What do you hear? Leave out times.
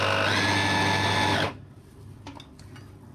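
Electric mini food chopper grinding raw shrimp into smooth meatball paste.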